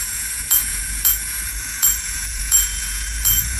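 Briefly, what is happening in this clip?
An antique verge fusee quarter-repeater pocket watch being made to repeat. The pendant clicks.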